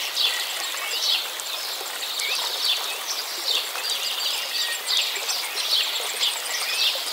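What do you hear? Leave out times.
Outdoor ambience of small waves lapping at the water's edge, with birds chirping and twittering throughout.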